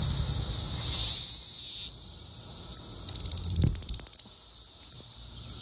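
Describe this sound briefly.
Brood X periodical cicadas chorusing: a steady high-pitched drone.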